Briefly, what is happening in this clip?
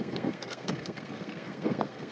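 Wind buffeting the microphone over the rumble of mountain-bike tyres rolling fast down a dirt and gravel trail, with frequent clicks and knocks from the bike rattling over bumps and stones.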